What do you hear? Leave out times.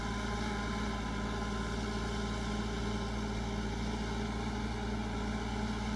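Heavy diesel engine of earthmoving machinery running steadily.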